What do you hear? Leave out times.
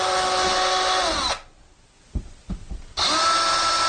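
Cordless drill running at a steady low speed as it bores 3/16-inch holes through drywall for molly anchors.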